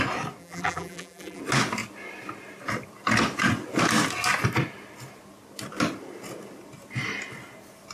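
Irregular clicks and light taps of a small PC motherboard being set down and shuffled into place in its sheet-metal mini-PC chassis. The clicks come thickest in the middle and thin out to a few faint ones near the end.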